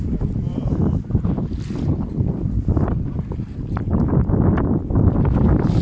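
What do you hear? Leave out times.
Wind buffeting the microphone in gusts, over rushing and splashing water from boats moving through choppy sea.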